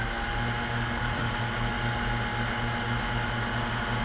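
JJRC X1 quadcopter's four brushless motors idling just after arming, propellers turning on the ground: a steady electric hum and whine that holds one pitch.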